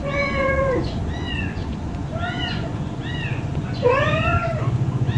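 A young kitten mewing repeatedly while being hand-fed milk from a syringe: about six short, high, arching mews, the loudest a little after four seconds in.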